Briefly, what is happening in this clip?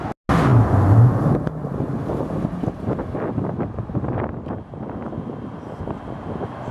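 Cars driving past on a road, in several short clips joined by abrupt cuts. The clips include a Maserati 4200GT's V8 as it turns and a TVR roadster's V8 pulling away, with engine notes rising as they accelerate over traffic noise.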